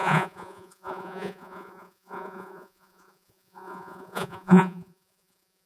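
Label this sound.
breathing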